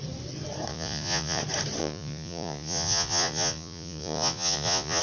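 Kitchen knife cutting and scraping through salted dried fish on a cutting board, in quick rasping strokes that come in several short bursts, as the flesh is worked off the bones.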